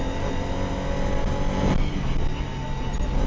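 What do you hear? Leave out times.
Rally car engine heard from inside the cabin, revving hard through the gears: its pitch climbs again and again and drops back at each upshift.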